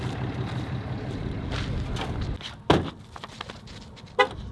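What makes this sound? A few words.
vehicle engine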